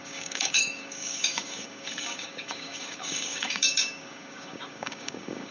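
A few sharp metallic clinks with a short ring: two close together near the start, then a quick run of three about four seconds in.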